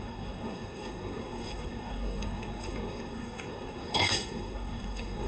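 Eating at a table: quiet chewing of stir-fried glass noodles and seafood, with small clicks of a fork and spoon on plates. One brief, louder clink of cutlery comes about three and a half seconds in.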